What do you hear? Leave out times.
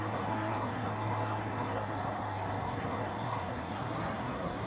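Fire truck engine running steadily.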